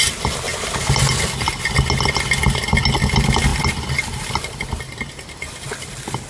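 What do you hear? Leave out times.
Green plastic flying-saucer hamster wheel spinning and rattling under running dwarf hamsters: a fast patter of clicks over a steady whir.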